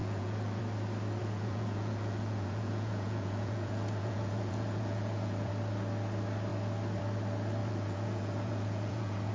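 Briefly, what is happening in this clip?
A steady low hum with faint higher overtones and a light hiss.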